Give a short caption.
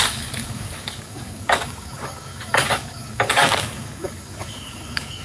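Pole sickle chopping into oil palm frond bases during pruning.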